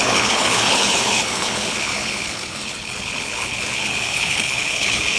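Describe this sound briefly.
N gauge model trains running on the layout's track: the whir of the small electric motors and the fine clicking of wheels over rail joints, swelling and fading as the trains pass.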